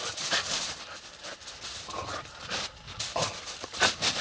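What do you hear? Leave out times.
Irregular crunching and scuffling in snow as a laika dog digs with its nose and paws and bounds about.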